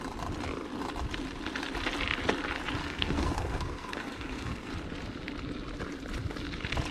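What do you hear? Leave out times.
Bicycle rolling along a rough dirt track: steady tyre noise on the earth, with frequent small rattles and clicks from the bike, over a low rumble of wind on the microphone.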